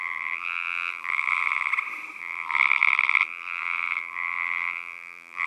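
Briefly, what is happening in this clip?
Gray treefrog calling.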